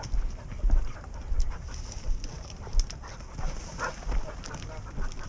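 Footsteps of a person walking over a stony hillside path through scrub at a steady pace, each step a dull thud with crunching stones and brushing twigs.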